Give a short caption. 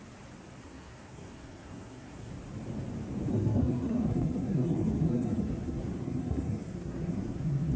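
Rolling thunder over a steady hiss of rain.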